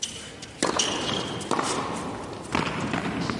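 Tennis ball struck by rackets in a rally, four sharp hits about a second apart.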